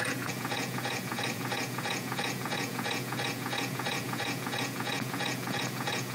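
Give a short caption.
MM-5 Stirling engine running steadily on a cup of hot water, its mechanism giving a faint, fast, even ticking with each turn of the flywheel-propeller.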